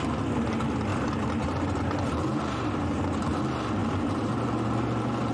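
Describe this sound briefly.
A gasser drag car's race engine idling loudly and steadily, its note wavering briefly a couple of times.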